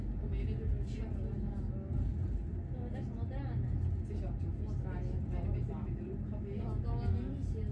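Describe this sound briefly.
Steady low rumble of the Stoos funicular car running along its rail track, with people's voices in the background.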